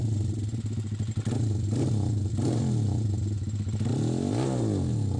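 Honda XR200 race bike's custom-built air-cooled single-cylinder four-stroke engine idling with several quick throttle blips, and one bigger rev rising and falling about four and a half seconds in.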